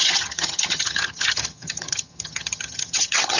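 Foil booster-pack wrapper crinkling and tearing in the hands, an uneven crackle that peaks in a louder flurry about three seconds in.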